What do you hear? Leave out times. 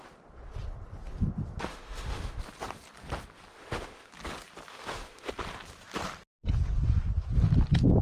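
A hiker's footsteps on dry grass and forest floor.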